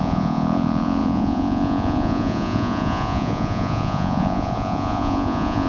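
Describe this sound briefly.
Dirt bike engine running while riding along a trail, its pitch rising and falling as the throttle is worked.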